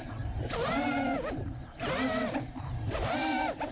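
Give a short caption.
LS-210 FPV racing quadcopter's brushless motors and propellers whining, the pitch rising and falling with the throttle.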